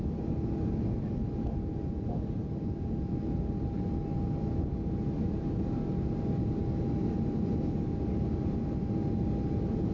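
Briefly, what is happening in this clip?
Cabin noise of an Airbus A350-900 climbing away after takeoff: the Rolls-Royce Trent XWB engines' steady roar with a faint steady whine, heard from a window seat over the wing, slowly growing louder.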